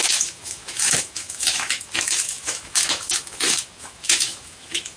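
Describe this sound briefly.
Sticky black slime made from shoe cream, glue, shaving foam and liquid detergent, stretched, torn and squeezed by hand in a glass bowl, giving many small crackles, snaps and squelches.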